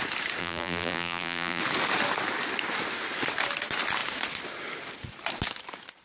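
Footsteps pushing through dry undergrowth: twigs snapping and leaves rustling, with many sharp cracks and a loud snap about five and a half seconds in.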